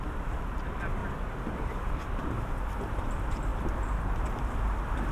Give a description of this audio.
Crossing over the wooden boardwalk at the Heritage Park Trail. Footsteps on wooden planks can be heard throughout. The zipper on my sweatshirt jangled during the walk and got picked up on the recording. A few breaths can also be heard, but I did what I could to keep myself out of the recording. [Tascam Dr-100mkiii w/ Roland CS-10EM binaural microphones/earbuds]